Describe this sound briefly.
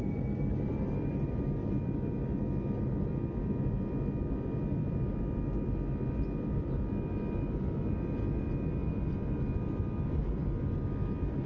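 Airbus A320 jet engines spooling up for takeoff, heard inside the cabin over a steady low rumble.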